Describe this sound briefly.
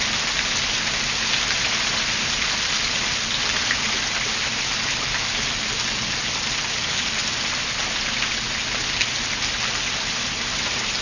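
Steady rain falling: an even hiss, with now and then a single drop landing as a sharp tick.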